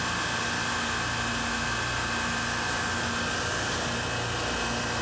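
Supermarket refrigeration rack compressors running: a loud, steady machinery din with a constant high tone and a low hum that pulses about once a second.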